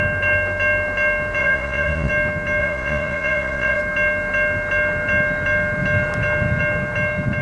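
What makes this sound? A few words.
crossing bell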